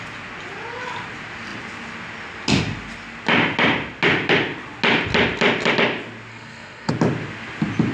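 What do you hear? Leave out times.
Rubber mallet striking a granite countertop slab to bed it into the mortar beneath: about ten sharp blows, most in a quick run.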